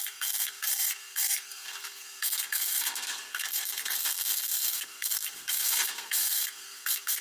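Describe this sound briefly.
Electric welding of thin mild steel sheet onto a steel frame.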